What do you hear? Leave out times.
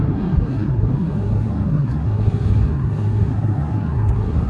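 A steady low mechanical drone with a constant hum.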